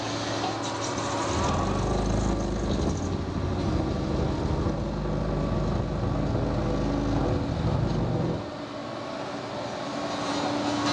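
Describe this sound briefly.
The diesel engine of a Bomag BW 219 DH-3 single-drum road roller running.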